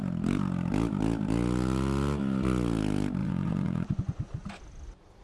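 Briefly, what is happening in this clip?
Single-cylinder motorcycle engine revving up and down several times.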